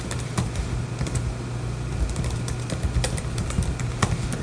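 Typing on a computer keyboard: irregular, scattered key clicks over a low steady hum.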